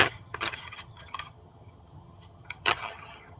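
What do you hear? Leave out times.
A plastic spork stirring pasta in a steel camping pot, with scattered clinks and scrapes against the metal over a steady low rumble.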